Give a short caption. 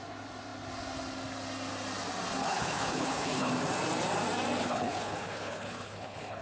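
Radio-controlled P-47 model plane with a brushless electric motor making a pass overhead.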